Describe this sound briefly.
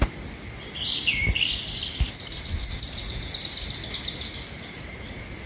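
A songbird singing in quick, high warbling phrases.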